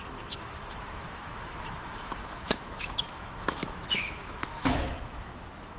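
Sharp knocks of tennis balls bouncing and being struck on a hard court, scattered irregularly, with a louder thump about four and a half seconds in and a couple of short squeaks.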